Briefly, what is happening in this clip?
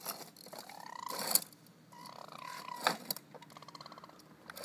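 A toddler's high-pitched squeals and babbling.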